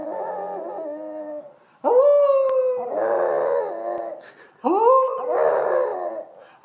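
French bulldog howling: a run of drawn-out howls about two seconds apart, each rising quickly and then sliding down in pitch.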